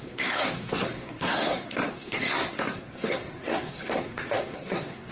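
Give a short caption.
Spatula scraping and pushing a thick besan and semolina mixture around a metal kadhai as the flour roasts in ghee: repeated rasping scrapes in a steady rhythm.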